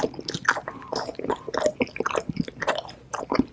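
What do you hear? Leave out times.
Close-miked chewing of a bite of edible chocolate soap bar, a dense run of quick, irregular mouth clicks and smacks.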